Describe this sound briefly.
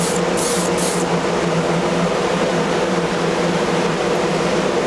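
Spray booth exhaust fan running with a steady hum and rushing noise. Over it, an HVLP spray gun gives short hissing bursts of spray.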